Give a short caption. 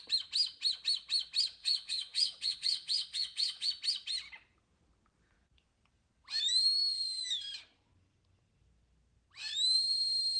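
Wooden Brazilian teal (marreca ananaí) duck call blown to imitate the duck's whistle.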